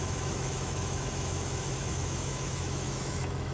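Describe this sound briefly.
Jeep engine idling steadily, with the onboard air compressor running over it.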